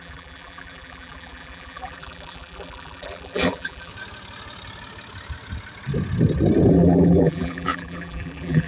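Massey Ferguson 240's three-cylinder diesel engine idling steadily, with a single sharp knock about three and a half seconds in and a loud burst of low noise lasting over a second near seven seconds.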